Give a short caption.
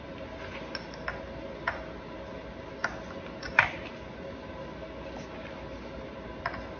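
Scattered light clicks and taps of metal parts and tools as a chainsaw cylinder is worked down over a new piston.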